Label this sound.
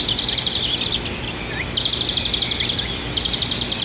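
insects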